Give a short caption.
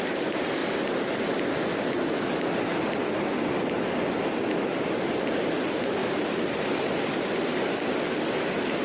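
Ocean surf breaking and washing up a sandy beach: a steady rush of water.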